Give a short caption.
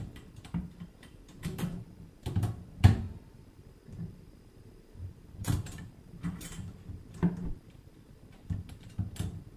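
Chrome wire pull-out basket and its metal frame clinking and knocking as they are handled and fitted together: scattered clicks and clanks in small clusters.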